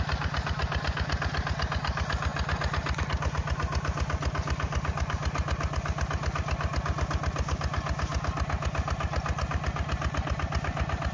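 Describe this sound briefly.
Walk-behind two-wheel tractor engine running steadily, with a rapid, even chugging beat that holds constant throughout.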